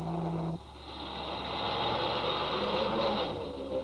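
A car's steady engine note breaks off abruptly about a second in. It gives way to the rushing noise of a car running on a wet skid-pan surface, which swells and then fades.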